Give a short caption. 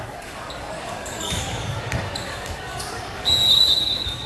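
Volleyball in a large gym hall.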